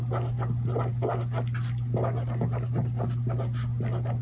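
Marker pen writing on a paper workbook page: a run of faint, short scratching strokes as the words are written, over a low steady hum.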